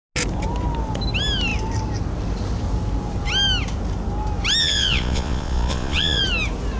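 A hawk calling: five short, mewing calls about a second or two apart, each rising then falling in pitch, the loudest about four and a half seconds in.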